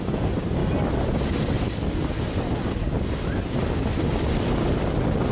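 Wind buffeting the microphone over a steady rush of water, recorded from the deck of a moving ship in open harbor water.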